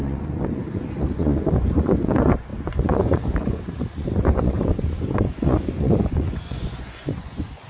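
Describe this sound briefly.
Wind buffeting the microphone in gusts: a loud, low rumble that swells and drops unevenly.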